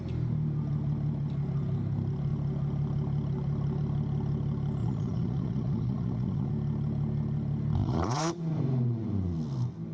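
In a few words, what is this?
car exhaust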